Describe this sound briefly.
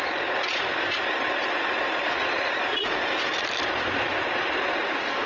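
Metal lathe running with a steel arbor shaft spinning in the chuck, making a harsh, continuous cutting and scraping noise as the shaft is turned.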